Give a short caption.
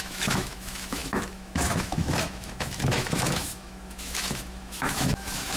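Cardboard boxes of frozen meat being lifted and shifted about inside a chest freezer: irregular thumps, knocks and cardboard scrapes.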